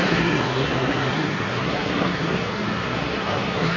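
Street traffic noise with the steady low hum of engines running close by. The hum thins out about halfway through and comes back near the end.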